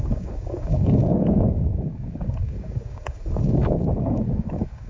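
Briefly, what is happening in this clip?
Water heard through a submerged action camera.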